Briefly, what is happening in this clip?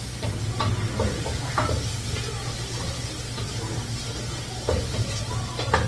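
Chopped onion and garlic frying with a steady sizzle, while a spoon stirs them and scrapes and clicks irregularly against the pan. A steady low hum runs underneath.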